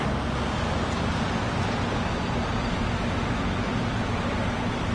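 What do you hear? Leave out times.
Street traffic with diesel city buses passing.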